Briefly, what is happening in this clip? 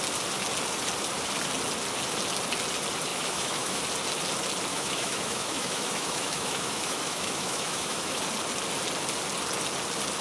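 Steady rain, an even hiss with no breaks or separate drops standing out.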